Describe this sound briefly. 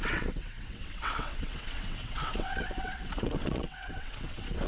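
Mountain bike riding fast down a dirt singletrack: tyres running over dirt and grass, the bike rattling over bumps, and wind on the camera microphone.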